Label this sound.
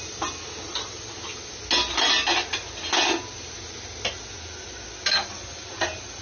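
rooster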